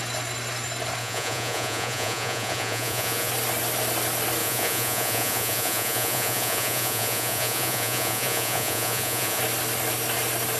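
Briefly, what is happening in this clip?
Logan metal lathe starting up and running steadily while its cutting tool turns down a spinning Schedule 80 PVC pipe, shaving it off as one continuous plastic thread. A high hiss from the cut runs over the motor's steady hum through most of the pass.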